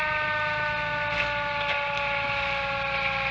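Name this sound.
siren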